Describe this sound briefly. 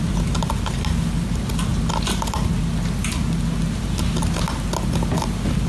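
A hamster nibbling, making quick, irregular little clicks and crunches.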